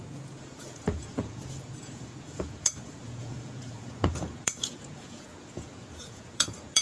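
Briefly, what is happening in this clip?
Metal spoon clinking and scraping against a ceramic bowl while stirring damp rolled oats: sharp clinks come at uneven intervals.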